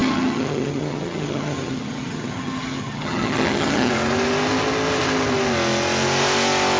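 Muscle car engine at full throttle, revs climbing and holding high, dipping about three seconds in, then climbing again. The second run is held at high revs over the hiss of tyres spinning in a burnout, and cuts off suddenly near the end.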